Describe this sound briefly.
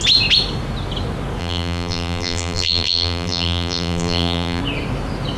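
Several birds chirping and singing at once: many short, sharp notes and twittering phrases overlap throughout, over a faint steady background hiss.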